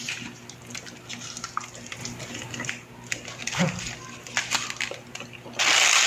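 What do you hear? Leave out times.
Aluminium foil around a sandwich crinkling and crackling as it is handled and peeled back: a run of small crackles.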